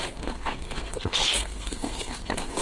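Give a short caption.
A person biting and chewing food close to a clip-on microphone.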